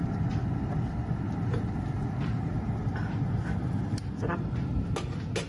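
A steady low rumbling noise, with a few sharp clinks of a metal spoon against a glass dish in the last two seconds.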